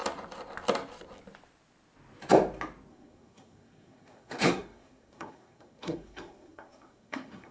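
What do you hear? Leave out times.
A chisel paring the edge of an oversized oak lid flush with the side of a wooden pot: a run of short scraping cuts.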